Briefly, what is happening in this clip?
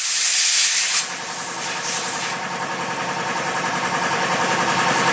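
Compressed air hissing at the valve of a truck tyre on a steel rim.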